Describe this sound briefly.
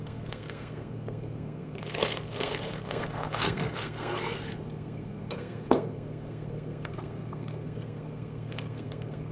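Knife sawing through a ham sandwich on lightly toasted bread.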